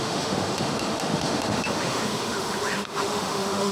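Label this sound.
insect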